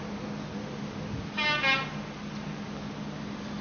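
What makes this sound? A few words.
train horn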